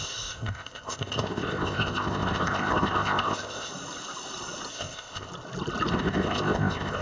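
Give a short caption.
Scuba diver breathing underwater through a regulator.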